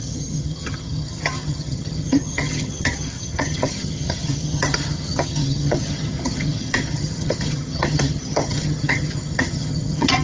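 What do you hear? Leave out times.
A knife slicing fresh fruit by hand over a stainless steel bowl.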